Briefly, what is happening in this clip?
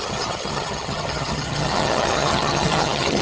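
Skis running on snow with wind rushing over the microphone.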